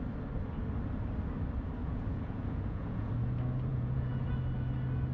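Car driving at freeway speed, heard inside the cabin: a steady rumble of road and engine noise, with a steady low drone joining in about two and a half seconds in.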